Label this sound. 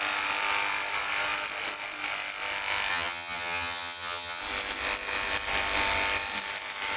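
pressure washer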